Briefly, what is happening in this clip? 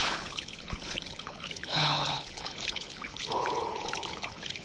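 Water trickling and splashing.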